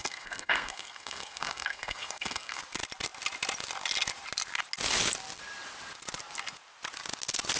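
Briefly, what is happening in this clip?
Hand tools and metal parts on a Ural motorcycle's air-cooled cylinder and head being taken apart: irregular metallic clicks, taps and scraping, with a few louder knocks.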